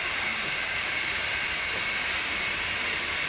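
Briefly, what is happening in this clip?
Model trains running on a layout: a steady rolling, whirring noise of wheels on rails and small motors, with a long container train passing close by.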